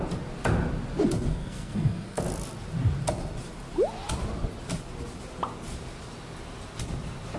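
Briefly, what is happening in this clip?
Heavy broad-bladed knife chopping a cobia into steaks, the blade knocking repeatedly on a wooden chopping block at irregular intervals.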